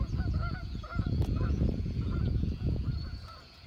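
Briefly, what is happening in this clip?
A flock of geese honking, many short calls overlapping and repeating.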